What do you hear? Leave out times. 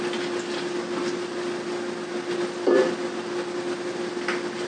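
Silicone basting brush dabbing barbecue sauce onto ribs in a cooker pot: faint soft wet dabs and ticks over a steady low hum.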